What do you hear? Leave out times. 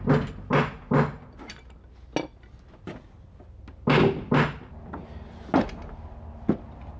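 A string of sharp knocks and clicks.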